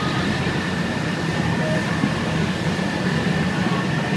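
Sightseeing boat's engine running steadily: an even low drone with a thin high whine held through it.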